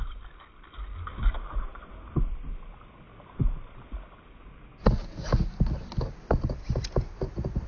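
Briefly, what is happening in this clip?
Irregular low thumps and knocks from handling gear on a fishing kayak, becoming busier and sharper.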